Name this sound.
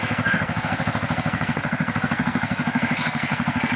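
ATV engine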